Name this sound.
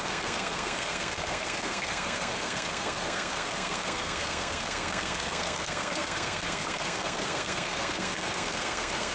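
rain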